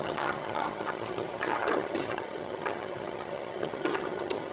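Scattered light plastic clicks and rattles as the electrical connectors behind a car door panel are squeezed at their tabs and pulled apart, with the panel itself shifting and rustling.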